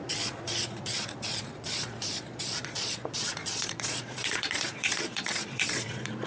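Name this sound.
spray can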